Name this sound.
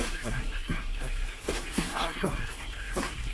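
footsteps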